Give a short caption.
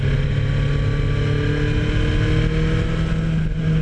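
Onboard sound of a vehicle's engine pulling along a road over steady wind and road rush.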